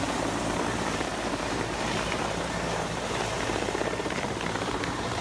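Large military transport helicopter hovering low as it comes in to land, its main rotor beating in a steady rapid thud under the continuous noise of its turbines.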